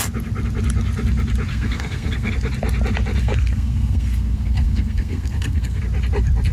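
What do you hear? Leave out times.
A black Labrador panting hard, worn out from walking on three legs.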